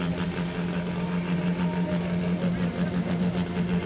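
Supersport-class pulling tractor's diesel engine running steadily at the start line, holding an even note with no revving.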